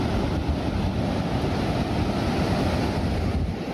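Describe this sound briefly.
Ocean surf breaking on the beach, a steady rushing wash, mixed with wind buffeting the microphone.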